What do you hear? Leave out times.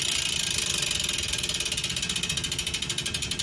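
Industry Nine 1/1 rear hub freewheeling as the spun wheel coasts: its six pawls clicking over the 90-point ratchet make a loud, high-pitched buzz. As the wheel slows.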